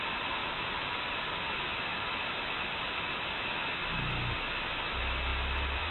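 Loud, steady Gaussian white noise added by a MATLAB script to a voice recording, played back at an 8192 Hz sample rate so the hiss stops sharply above about 4 kHz. The recording is buried under the noise, and some low sound shows through from about four and a half seconds in.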